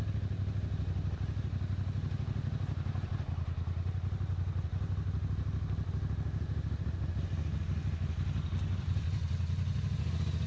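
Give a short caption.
Ducati Sportclassic's air-cooled L-twin engine running steadily while the motorcycle is ridden along the road, a strong low engine note with rapid firing pulses.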